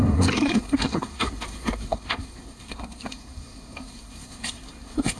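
Light metallic clinks and knocks as a Ford Dorset engine's piston and connecting rod are pulled up out of the cylinder bore. A louder brief clatter comes in the first second, then scattered single clicks.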